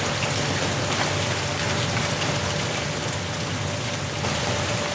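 Steady rain falling, a dense run of small drop impacts, with a faint steady hum underneath.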